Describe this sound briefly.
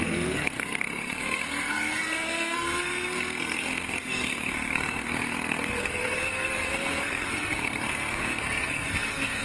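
Sport-bike engines running and revving as a pack of motorcycles rides along.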